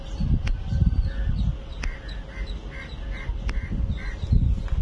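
Birds calling outdoors, with a run of about six quick, repeated call notes in the middle, over an uneven low rumble and a few sharp clicks.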